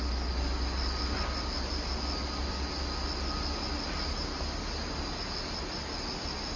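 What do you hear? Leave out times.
Steady, high-pitched chorus of insects chirring without a break, over a low, steady rumble.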